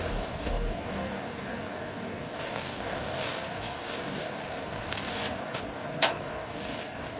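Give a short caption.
Steady rushing noise of a cooking burner running under a pot of water for boiling bean sprouts.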